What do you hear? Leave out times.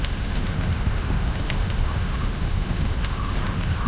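Wood fire crackling, with scattered sharp pops at irregular intervals, over a steady low rumble of blizzard wind.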